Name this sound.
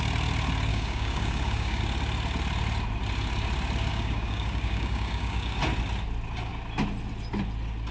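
tractor engine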